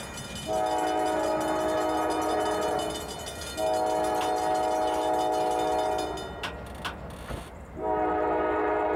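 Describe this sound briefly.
Norfolk Southern diesel locomotive's air horn sounding a long run of blasts for a grade crossing, mostly long with a few short ones, each a steady multi-note chord. The engine's low rumble runs beneath.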